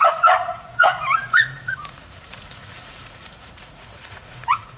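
Hunting dogs barking and yelping: a quick run of short barks in the first two seconds, then a couple more near the end.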